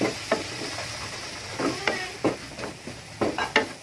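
Spatula stirring and scraping onion masala around a frying pan, in irregular strokes about twice a second over a faint sizzle.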